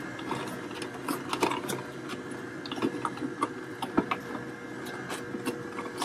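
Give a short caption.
Slow juicer running on carrot, green apple and cucumber: a steady motor hum with frequent sharp cracks as the pieces are crushed, and juice running out.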